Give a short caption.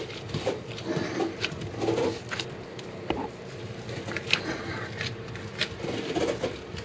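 Gloved hands handling and pressing fiberglass cloth against a fiberglass hull, making scattered small taps, rubs and knocks.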